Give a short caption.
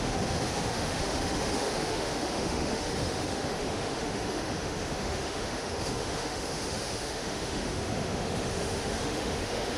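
Wind buffeting a small camera microphone over surf washing against sea rocks: a steady rushing noise.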